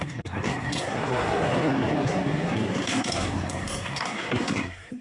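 Metal lathe running with its tool cutting a steel motorcycle crankshaft end, a steady metallic scraping over a low motor hum. It winds down and stops near the end.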